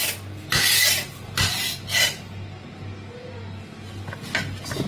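A knife blade scraping through rolled paratha dough against the stone counter as it cuts strips, four quick strokes in the first two and a half seconds, then a couple of light taps near the end.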